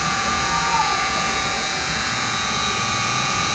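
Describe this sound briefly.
Steady rushing noise of a thunderstorm, wind and weather noise without a distinct thunderclap, with a few faint steady tones running through it.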